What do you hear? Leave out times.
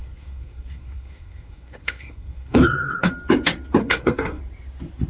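Pliers clicking and knocking on the brass valve head of a CO2 fire extinguisher as a fitting is worked loose and unscrewed by hand.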